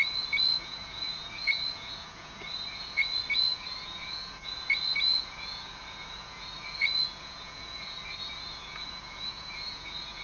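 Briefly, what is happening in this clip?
Rainforest wildlife chorus.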